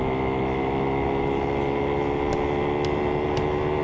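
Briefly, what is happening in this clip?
Honda Bravo underbone motorcycle's small single-cylinder four-stroke engine running through an aftermarket "chicken pipe" exhaust while under way.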